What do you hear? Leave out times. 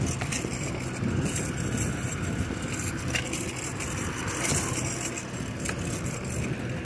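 Steady low motor-vehicle rumble with a constant hum, on a city street, with a few short noisy swells.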